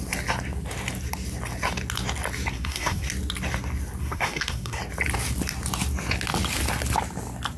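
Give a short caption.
Italian Greyhound mother licking and nibbling at her puppy as it emerges during birth: faint, irregular wet smacking and clicking.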